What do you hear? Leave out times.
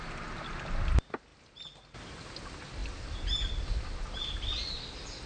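Small birds singing in quick, repeated chirping phrases over a faint trickle of water from a small spring.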